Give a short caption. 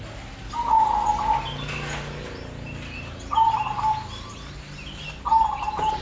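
Zebra doves (perkutut) cooing.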